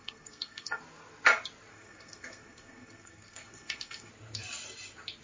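Hot oil in a wok crackling as food deep-fries, with scattered sharp pops and spits and one louder pop about one and a half seconds in.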